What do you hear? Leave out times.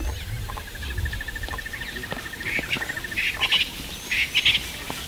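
Birds calling in the bush.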